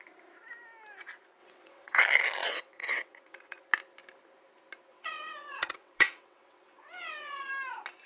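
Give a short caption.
Domestic cats meowing, about four meows that each fall in pitch.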